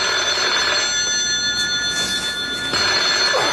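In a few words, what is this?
telephone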